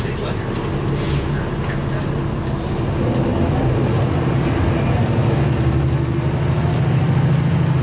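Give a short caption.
Inside a moving 2009 NABI 416.15 (40-SFW) diesel transit bus, heard from near the back.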